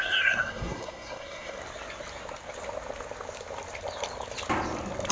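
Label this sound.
rooster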